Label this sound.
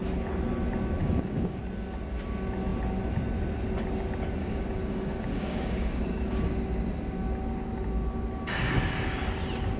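metro train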